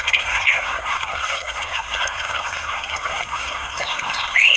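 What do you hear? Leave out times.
Steady rush of running water.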